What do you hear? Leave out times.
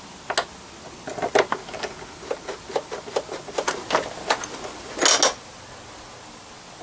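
Scattered light clicks, taps and small metal rattles of hands handling tools and parts on a motorcycle frame.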